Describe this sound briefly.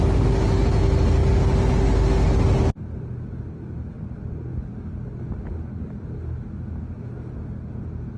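A ferry's engine drone with a steady hum over the churning of its wake.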